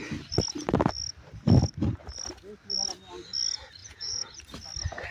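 An insect chirping in an even rhythm, a short high chirp about one and a half times a second, over rustling and a few sharp knocks from a rope being worked around a wooden stake; the loudest knocks come about half a second in.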